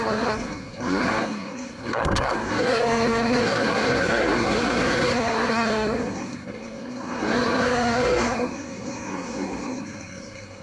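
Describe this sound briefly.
Quad bike (ATV) engine running while riding a dirt trail, its revs rising and falling with the throttle.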